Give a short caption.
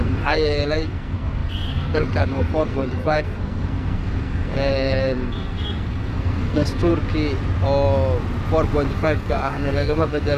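A man talking steadily in Somali into a handheld microphone, over a constant low rumble of street traffic.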